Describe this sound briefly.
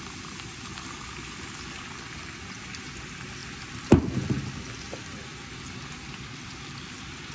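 Sliced yellow squash and green beans sizzling steadily in a nonstick pan.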